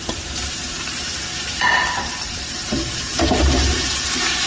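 Sliced raw onions sizzling as they fry in hot oil in an aluminium pot, stirred with a wooden spoon, a steady hiss. One short sharp knock about one and a half seconds in, and a few dull knocks near the end.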